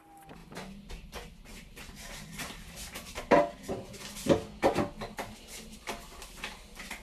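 Wooden vanity cabinet being handled and positioned in a small tiled bathroom: light knocks and scrapes of wood on tile, with a few louder knocks in the middle.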